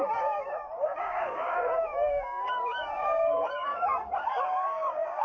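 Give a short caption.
A pack of sled dogs howling, yipping and barking all at once, many overlapping high calls without a break: the excited din of dogs hitched in harness before a run.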